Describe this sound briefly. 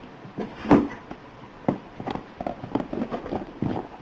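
Plastic DVD cases slid and pushed into a tight-fitting cardboard box compartment by hand: scattered scrapes and light knocks.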